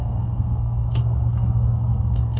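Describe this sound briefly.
Marigold petals being pulled off the flower head by hand, giving a few small, crisp snaps over a steady low hum.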